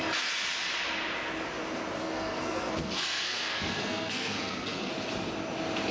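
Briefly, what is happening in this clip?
Ursviken 760 hydraulic guillotine shear running.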